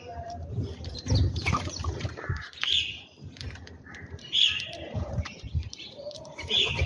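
House sparrows chirping while they feed, a short chirp every second or two. Between the chirps come low fluttering thumps of wingbeats.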